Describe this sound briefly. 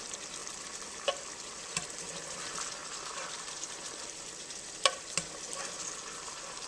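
Meatballs frying in hot grease in a pan with a steady sizzle. Now and then a utensil clicks sharply against the pan as they are stirred.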